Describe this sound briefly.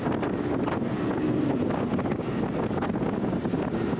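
Honda CBR150R motorcycle's single-cylinder four-stroke engine under way, with heavy wind rushing over the microphone.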